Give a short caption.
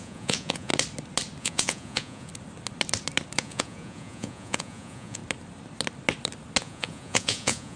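A live fire crackling.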